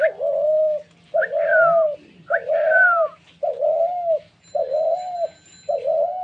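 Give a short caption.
Spotted dove cooing.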